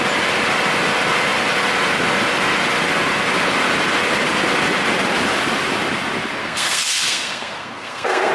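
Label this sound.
foam cannon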